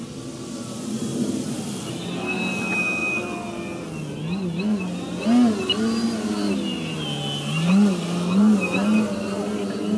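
Motor and propeller of a Skywing 55" Edge 540T radio-control aerobatic plane droning in flight. The pitch repeatedly swoops up and down. The sound grows louder as the plane comes in low, with sharp surges about halfway through and twice near the end.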